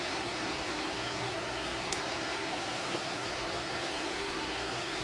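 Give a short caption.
Steady machine hum: a constant low tone over an even hiss.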